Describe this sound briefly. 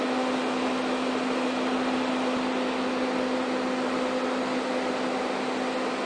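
Refuelling truck running during hose refuelling of the aircraft, a steady mechanical hum with a low tone.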